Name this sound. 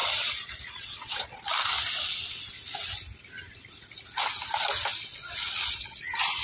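straw rustling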